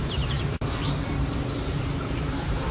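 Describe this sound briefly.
Outdoor ambience.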